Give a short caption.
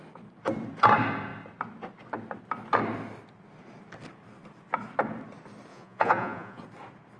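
Cast-iron cross slide and compound swivel of a Monarch lathe being worked loose by hand: a series of irregular metal clunks and knocks, some ringing briefly with a scraping tail, as the heavy parts shift against each other.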